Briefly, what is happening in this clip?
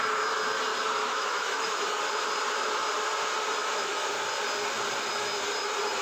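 Corded handheld stick vacuum cleaner running steadily while being pushed over a tiled floor: a constant motor whine over the rush of suction air.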